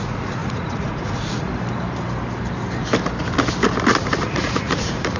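Passing train's air horn sounding a loud, steady chord of several tones, starting near the end. Before it there is a low steady hum with a few light knocks.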